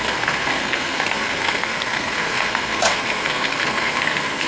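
HO scale model freight train's wagons rolling past on the track: a steady rolling hiss with many light, irregular wheel clicks, and one sharper click about three seconds in.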